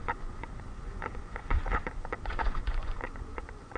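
Wind rumbling on the microphone during an electric bicycle ride, with irregular light rattling clicks several times a second.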